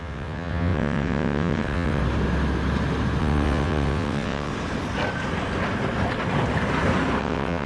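Toyota LandCruiser 79 Series ute's engine working hard in low range as it climbs a steep rock ramp with no lockers engaged. Its steady low hum drops away about four seconds in, as the run stalls for lack of traction.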